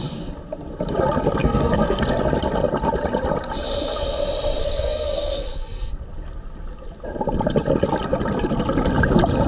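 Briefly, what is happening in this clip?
Scuba diver breathing through a regulator underwater.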